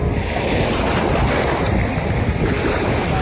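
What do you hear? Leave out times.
Small bay waves lapping and washing in over a sandy, pebbly shoreline, with wind buffeting the microphone.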